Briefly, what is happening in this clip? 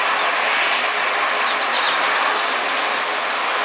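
A steady rush of bridge traffic noise, with many short, thin, high chirps of small songbirds calling scattered throughout.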